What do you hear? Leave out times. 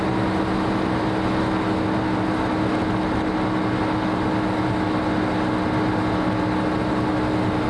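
Motorboat engine running under way, with a steady rush of wind and water.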